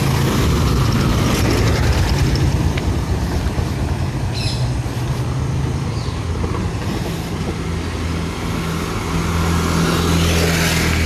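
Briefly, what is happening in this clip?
Road traffic.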